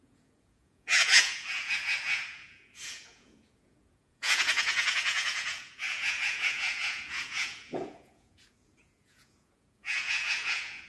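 A magpie giving its harsh, rapid rattling chatter, the warning call. It comes in several bursts separated by short silent pauses.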